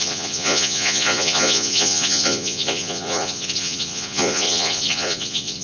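Hot oil sizzling in a kadai around fried boiled eggs and potatoes, with a steel spatula clicking and scraping against the pan as they are scooped out. The sizzle gets quieter near the end as the pan empties.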